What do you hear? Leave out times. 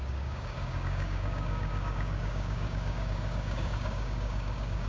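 Dump truck's diesel engine running steadily.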